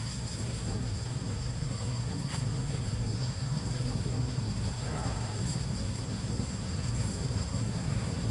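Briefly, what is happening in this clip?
Steady insect chorus, a continuous high-pitched drone, over a low background rumble.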